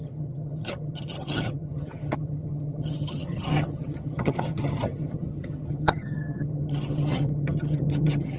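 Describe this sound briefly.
Notched steel spreader scraping and combing wet thinset mortar across a wall: a run of short, irregular wet scrapes over a steady low hum.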